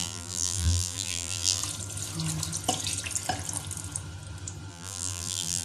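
Water poured from a glass jug into a stainless steel pot of cabbage rolls sitting in tomato juice, splashing steadily into the liquid.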